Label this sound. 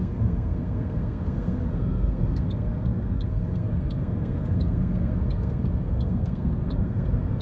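car interior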